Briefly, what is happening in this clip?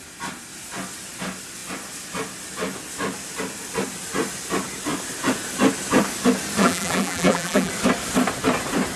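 Isle of Man Steam Railway 2-4-0 tank locomotive pulling a train away.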